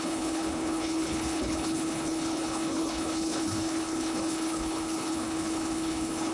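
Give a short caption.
Steady machine hum holding one constant pitch over an even hiss.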